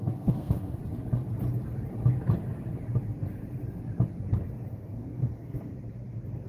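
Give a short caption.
Mountain coaster cart rolling on its tubular steel rails at reduced speed: a steady low rumble with scattered short knocks.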